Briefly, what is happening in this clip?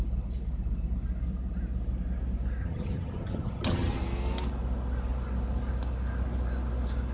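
Steady low rumble of a car engine, heard from inside the cabin.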